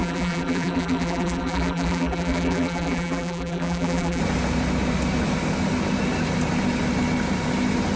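Noodle-making machinery running steadily: a constant low motor hum with a faint steady whine above it.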